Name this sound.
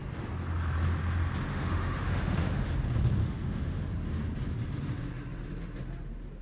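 vehicle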